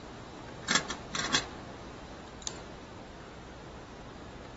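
A few light clicks and taps of small workbench tools and a small circuit board being handled. There is one click at the start, a sharper pair about a second in, a quick run of taps just after, and a faint tick later.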